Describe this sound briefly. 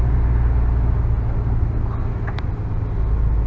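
Truck engine and drivetrain droning steadily inside the cab while creeping through a parking area.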